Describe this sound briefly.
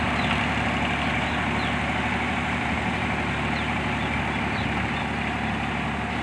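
Preet 4549 tractor engine running steadily as it pulls a 5½-foot rotavator through a flooded paddy field.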